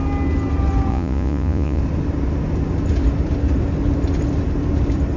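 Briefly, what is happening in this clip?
Fire engine's engine running with a steady, heavy rumble and drone heard inside the cab as it drives.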